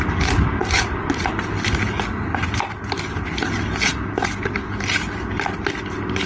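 Spoon stirring icing sugar and food colouring in a clear plastic tub, clicking and scraping against its sides in a quick, irregular run of small ticks.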